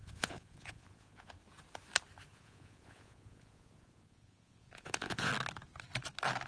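Zipper on a fabric protective cover for a metal detector's control box being pulled, two short zipping runs about a second apart near the end, after a few light clicks of handling in the first couple of seconds.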